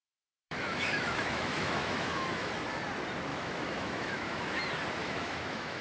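Beach ambience: steady surf of ocean waves washing in, with a few faint high calls over it. It fades in about half a second in.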